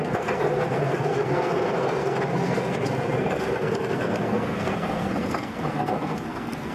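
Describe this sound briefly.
W class tram running along street track among road traffic, its wheel and motor noise growing louder as it comes closer.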